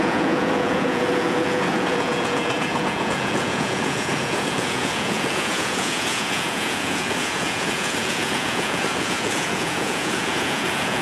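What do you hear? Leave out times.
Freight train passing close by, hauled by a VL80-series electric locomotive.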